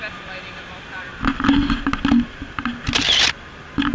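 Handling noise from a handheld action camera being moved about: knocks and rubbing on the body and microphone, clustered in the middle, with a short hissing rush shortly before the end.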